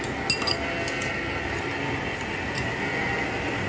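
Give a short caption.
A steady mechanical hum.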